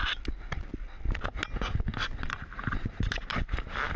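Handling noise on an action camera: a rapid, irregular run of knocks and clicks with scraping and rustling as the camera is moved about and gripped by hand.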